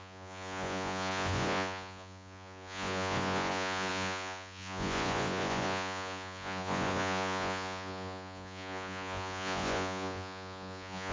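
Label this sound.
ocean waves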